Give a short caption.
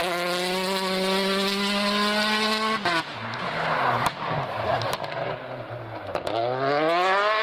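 Rally car engine at full throttle on a gravel stage, revving up in several long climbs that drop sharply at each gear change and when lifting off.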